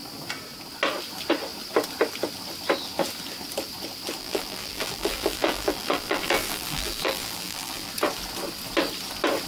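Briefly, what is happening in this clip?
Utensil scraping and tapping against a skillet while eggs are scrambled, a quick run of clicks over a steady sizzle.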